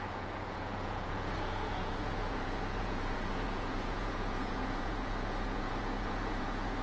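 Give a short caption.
Diesel limited-express railcar heard from inside the carriage.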